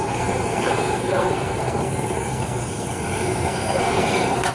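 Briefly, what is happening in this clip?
Oxy-acetylene cutting torch hissing steadily as it melts through a seized steel nut on a broken shock bolt. A few sharp clicks break in, each with a brief dip in the hiss.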